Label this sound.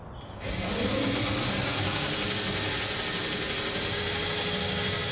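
power drill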